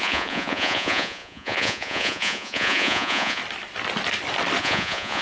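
Brown paper wrapping and a plastic bag crinkling and rustling in irregular flurries as they are handled and pulled open by hand to unwrap a pair of shoes.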